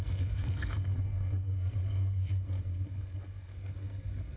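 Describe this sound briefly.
Loud, steady low rumble of a bicycle riding on wet city pavement, carried through the seat-post camera mount.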